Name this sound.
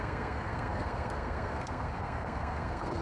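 outdoor ambience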